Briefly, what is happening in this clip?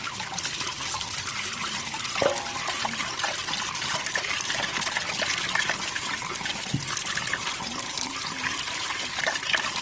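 Running water pouring steadily from a tap onto a plucked chicken and into a metal basin of water, splashing as hands rub and turn the bird.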